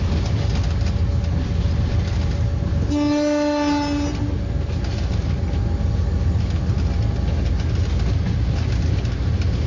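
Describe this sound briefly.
Diesel locomotive cab ride: a steady rumble of engine and wheels on the rails.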